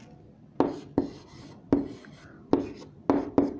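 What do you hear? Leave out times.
Writing by hand.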